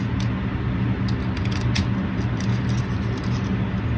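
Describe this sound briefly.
Scissors snipping short slits into a folded paper index card: a series of light, faint snips.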